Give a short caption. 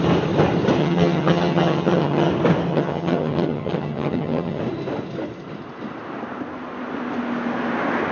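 Tobu 6050-series electric train passing close by over a steel truss bridge.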